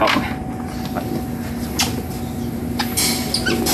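A few light clicks and knocks as a stainless-steel insulated tea urn is lifted and handled, with a short rustle or scrape a little after three seconds, over a steady low electrical hum.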